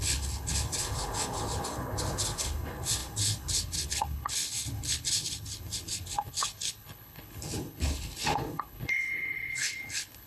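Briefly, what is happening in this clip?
A bristle brush dabbing and scrubbing thick black paste onto a small brass vase.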